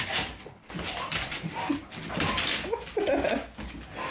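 A dog whimpering briefly about three seconds in, among quick clicks and scrabbling of claws on a hardwood floor as it pounces at a small vibrating toy robot.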